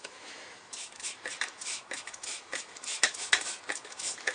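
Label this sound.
spray bottle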